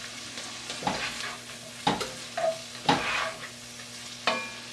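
A spoon stirring chopped onion and garlic in a cast-iron Dutch oven, scraping and knocking against the pot about once a second, with a soft sizzle of the onions frying underneath. The last stroke, near the end, rings briefly.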